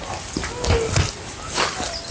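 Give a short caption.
Knife cutting food on a board.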